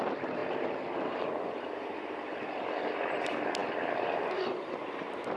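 Engine of a small dock boat running hard as it pushes a ship against the quay, a steady drone mixed with strong wind on the microphone.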